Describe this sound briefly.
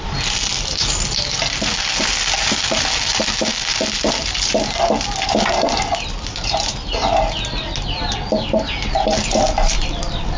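Chickens clucking on and off, with scattered short calls.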